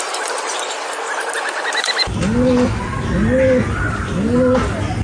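A dove cooing three times, each coo a short rising-then-falling call about a second apart. The coos come just after a single sharp click about one and a half seconds in.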